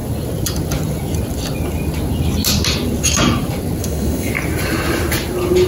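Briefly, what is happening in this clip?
A few faint clicks and light taps of a handheld TDS meter and a plastic cup being handled, over a quiet room background.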